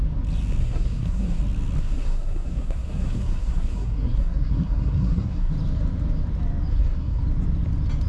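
Wind buffeting the microphone of a bike-mounted camera while cycling along a road: a loud, steady low rumble, with a fainter hiss over it for a few seconds early on.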